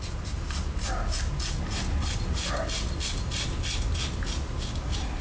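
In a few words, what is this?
safety razor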